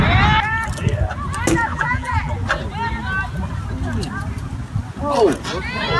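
Distant shouts and calls from players and spectators at a soccer match, over a low wind rumble that stops shortly after the start; a sharp knock comes about one and a half seconds in.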